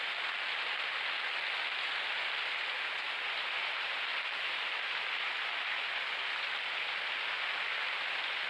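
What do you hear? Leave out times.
Steady rain falling on rooftops and outdoor surfaces, an even hiss with no let-up.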